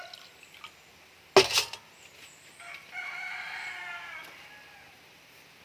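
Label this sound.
rooster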